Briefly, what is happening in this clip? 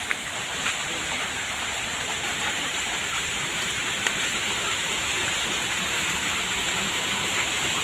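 Steady outdoor background hiss with a constant high-pitched band in it, and a few faint clicks; no engine running.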